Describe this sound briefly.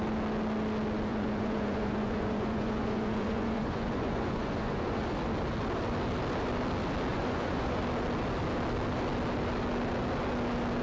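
Seagull 40 RC model airplane's motor and propeller running at a steady drone, heard from a camera on the plane with heavy wind rush.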